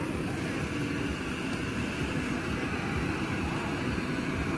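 Hose-fed gas torch burning with a steady rushing noise, its flame aimed into a stacked pile of wooden logs to set them alight for charcoal.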